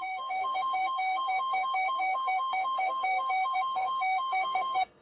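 A NOAA Weather Radio alert tone plays from a computer's speaker, switching rapidly back and forth between two pitches. It cuts off suddenly about five seconds in, the alert that comes before a broadcast severe thunderstorm warning.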